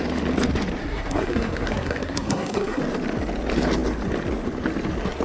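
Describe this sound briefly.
Mountain bike riding, heard through a camera mounted on the bike: a steady rolling and rumbling noise with scattered rattles and clicks from the bike.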